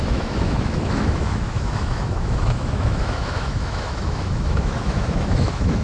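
Wind buffeting the microphone in a rough low rumble as a skier glides downhill, with the hiss of skis sliding over the snow.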